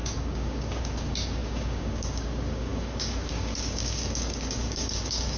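Fluid acrylic paint dripping off the edges of a tilted canvas onto the covered table: scattered soft wet ticks that come thicker from about three seconds in, over a steady low hum.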